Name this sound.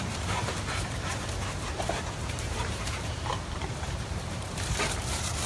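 dog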